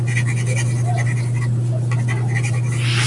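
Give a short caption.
Pencil shading on paper: short runs of soft scratchy strokes at uneven intervals, over a steady low hum.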